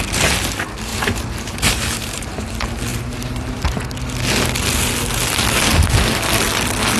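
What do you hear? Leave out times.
Rustling, scuffing and scattered sharp clicks of handling noise as the phone is carried and jostled on a walk with leashed dogs.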